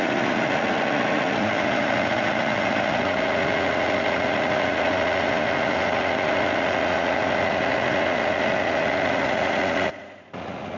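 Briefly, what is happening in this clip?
Yanmar YB451 mini excavator's diesel engine running steadily.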